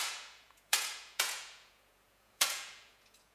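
Four 10m air pistol shots, sharp cracks at uneven intervals, each trailing a short echo. They come too close together for one single-shot pistol, so several shooters are firing along the line.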